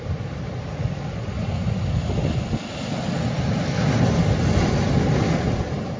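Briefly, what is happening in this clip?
Ocean waves breaking on a shore of black lava boulders: a steady low rumble of surf.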